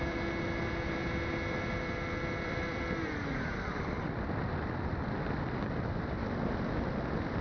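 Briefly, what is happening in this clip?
Motor and pusher propeller of a radio-controlled plane humming at a steady pitch.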